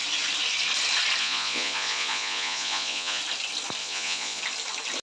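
Urad dal vadas (garelu) sizzling steadily as they deep-fry in hot oil in a kadai, cutting off abruptly near the end.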